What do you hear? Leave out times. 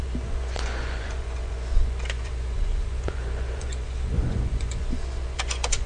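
Scattered computer keyboard keystrokes and mouse clicks, irregular and spaced out, over a low steady hum.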